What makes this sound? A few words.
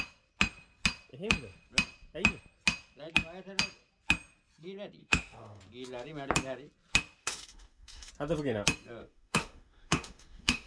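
hammer and anvil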